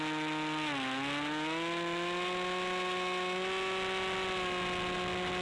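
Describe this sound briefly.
ParkZone Stryker RC flying wing's electric motor and pusher propeller running at high throttle in flight, heard up close from the wing: a loud, steady buzzing whine.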